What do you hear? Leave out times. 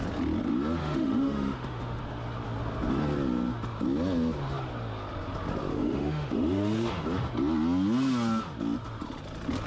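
Off-road racing motorcycle engine revving up and down over and over.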